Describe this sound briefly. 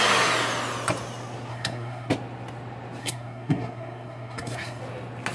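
Electric hand mixer running with its beaters in a saucepan of boiled potatoes, mashing them.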